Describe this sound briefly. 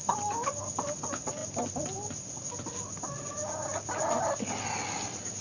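Chickens clucking on and off, with a steady high-pitched insect drone behind.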